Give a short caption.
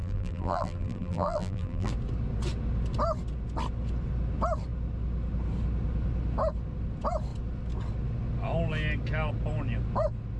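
Steady low drone of a truck engine and road noise inside the cab.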